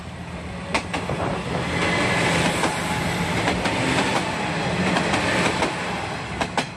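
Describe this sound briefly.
Three-car KiHa 120 diesel railcar train passing close by.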